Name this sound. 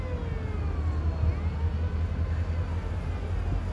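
locomotive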